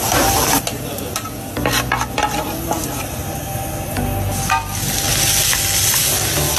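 A metal ladle scraping and clinking against a metal frying pan as food is stirred, over frying sizzle. About four and a half seconds in, the sizzling hiss grows stronger.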